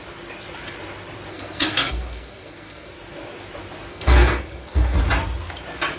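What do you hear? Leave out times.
Steel spatula scraping and clinking against a steel kadai while stirring a curry of potato, pointed gourd and prawns.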